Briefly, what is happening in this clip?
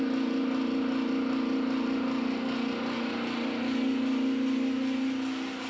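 Small electric transfer pump motor running with a steady, constant hum as it pumps apple cider vinegar through a hose.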